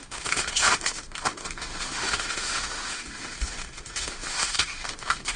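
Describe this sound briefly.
Foil wrappers of Panini Prizm basketball retail card packs crinkling and tearing as packs are ripped open by hand.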